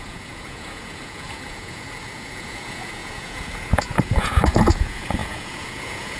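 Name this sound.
rapids ride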